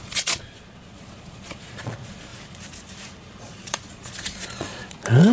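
Soft rustling with a sharp click about half a second in, then near the end a cat gives one low meow that rises and falls.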